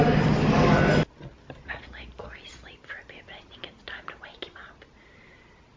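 Busy cafe hubbub with a steady low hum that cuts off suddenly about a second in, followed by a woman whispering in a quiet room.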